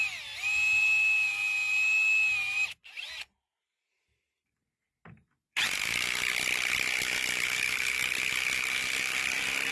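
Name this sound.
impact driver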